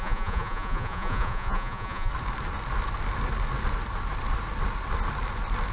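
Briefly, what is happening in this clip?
Car driving slowly over a rough, patched asphalt road, heard from inside the cabin: a steady engine and road rumble with a few short knocks from bumps.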